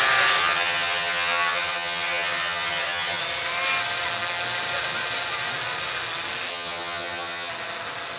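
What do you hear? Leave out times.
Quadcopter drone hovering with a steady multi-tone motor whine.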